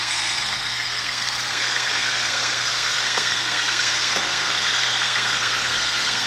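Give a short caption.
Model railway work vehicles, a motorized track crane and a tamping machine, running along the track with a steady mechanical running noise over a low hum.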